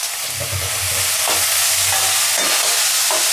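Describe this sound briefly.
Chopped onion, carrot and capsicum sautéing in hot oil in a metal kadai: a steady sizzle as a metal spatula stirs them.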